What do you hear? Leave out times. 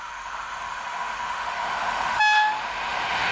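Electric multiple unit approaching and passing close by, its rolling noise growing steadily louder.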